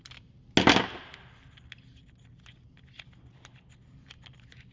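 Handling noise as a plastic sprayer nozzle solenoid is twisted apart by hand: one loud, sharp clack about a second in, then light scattered clicks and ticks of the plastic parts.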